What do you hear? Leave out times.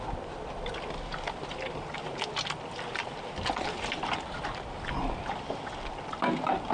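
A pig eating feed from a wooden trough.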